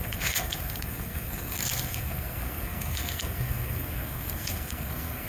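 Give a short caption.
Knife slicing green onions on a chopping board: a handful of short, sharp taps of the blade at uneven gaps, over a faint low rumble.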